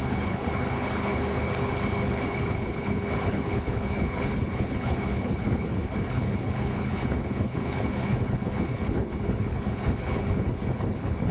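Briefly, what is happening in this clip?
Boat engine running steadily, a constant drone with a thin high whine over it.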